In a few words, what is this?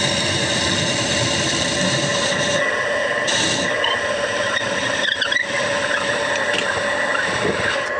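wood lathe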